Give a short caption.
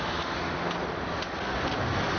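Electric city trams running along street tracks amid traffic, with a steady rumble of wheels and road noise.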